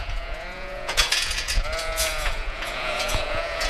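Ewes and lambs bleating, several calls overlapping and following each other, over a low rumble of wind on the microphone.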